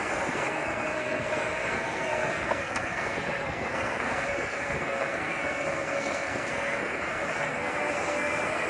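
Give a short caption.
ROPA self-propelled sugar beet harvester running at work in the field: its engine and lifting and cleaning machinery make a steady, loud mechanical din, with a faint whine that wavers slowly in pitch.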